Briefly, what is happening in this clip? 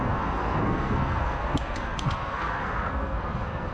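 Wind buffeting the microphone of a camera riding on a moving bicycle, over the steady rolling noise of its tyre on an asphalt path.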